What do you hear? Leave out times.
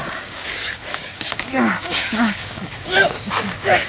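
A person's short wordless cries and grunts, about half a dozen, each falling in pitch, as people wrestle on the ground. Under them, rustling of brush and grass with a few sharp knocks.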